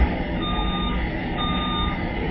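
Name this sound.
reversing alarm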